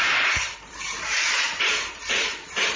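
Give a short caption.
Power hacksaw cutting an iron bar.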